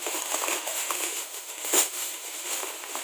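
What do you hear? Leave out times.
Plastic bubble wrap crinkling and crackling as it is handled and pulled open by hand, with many small sharp cracks.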